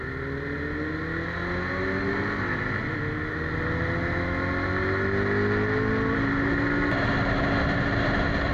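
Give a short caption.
SYM Wolf T2 motorcycle engine accelerating hard through the gears, its note rising and dropping back with each upshift.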